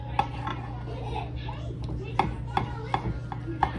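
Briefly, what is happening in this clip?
Knife slicing through a roasted pork loin held with a fork, the blade and fork clicking and scraping against the ceramic baking dish in irregular sharp clicks.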